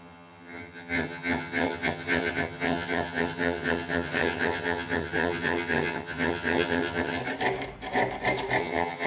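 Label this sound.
rotary tool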